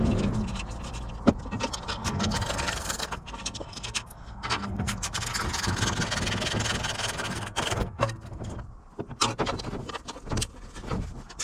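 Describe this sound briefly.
Metal scraping, rubbing and knocking as an aluminium dash panel is pried and worked loose from an off-road buggy's tube frame.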